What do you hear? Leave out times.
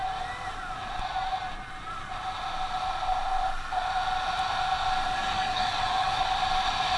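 Yamaha Byson motorcycle's single-cylinder engine and exhaust running at a steady cruising speed, heard from on board.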